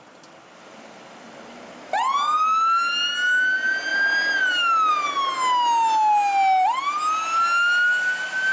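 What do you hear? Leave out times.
Fire rescue truck's siren on wail.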